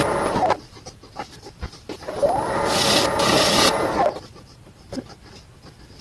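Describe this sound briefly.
Bowl gouge cutting a spinning fruit-wood bowl on a wood lathe.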